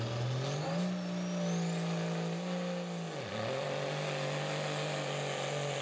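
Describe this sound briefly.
Semi truck's diesel engine pulling a weight sled under full load.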